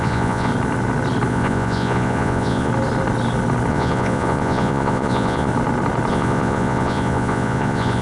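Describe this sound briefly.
Small motor of a rotating display stand running with a steady low hum and fine even ticking.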